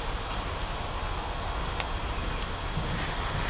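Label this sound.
chirp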